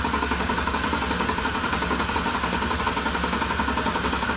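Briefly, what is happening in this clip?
A 2013 Chevrolet Silverado's 5.3-litre V8 cranking over on its starter for a relative compression test, a steady fast rhythmic chugging that starts abruptly and holds evenly. The engine has an intermittent misfire on cylinder 8, which is losing compression at times.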